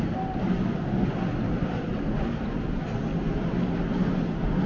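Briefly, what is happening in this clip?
Steady rumble of suitcase wheels rolling over a hard stone floor.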